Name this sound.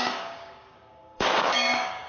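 pistol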